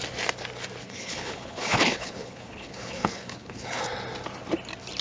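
Gloved hands handling plastic epoxy jugs and their caps: soft rustling with a few light clicks and knocks.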